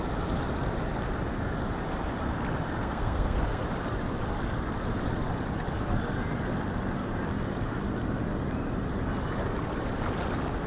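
Steady rush of surf and water churning over a rocky reef, mixed with wind rumbling on the microphone.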